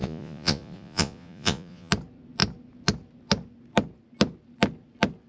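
Hammer driving a nail into timber: about a dozen steady blows, a little over two a second, stopping shortly before the end.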